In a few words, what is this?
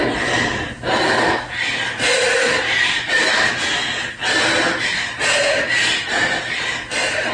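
breathing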